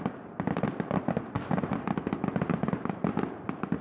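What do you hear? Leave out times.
Daylight aerial fireworks display: a dense, almost unbroken barrage of rapid bangs and crackling shell bursts, starting abruptly after a short lull and dipping only briefly a few times.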